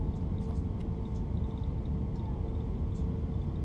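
Steady cabin noise inside an Airbus A320-family airliner descending on final approach: a low roar of engines and airflow with a steady mid-pitched hum running through it.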